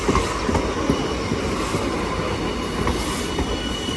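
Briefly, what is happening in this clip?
Hiroshima Electric Railway 1000-series (Green Mover LEX) low-floor tram passing close by on a curve.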